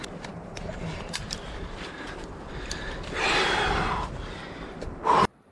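Ice-climbing hardware clicking and clinking as a leader places an ice screw and clips the rope, with a hard breath from the climber a little past the middle. A short loud rush follows and the sound cuts off abruptly to faint background.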